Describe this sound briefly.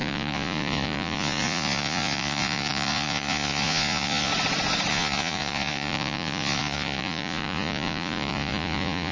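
Homemade table-mounted circular sawmill running.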